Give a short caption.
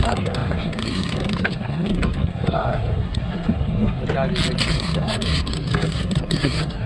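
Boat motor running steadily in gear at trolling speed, with wind noise on the microphone.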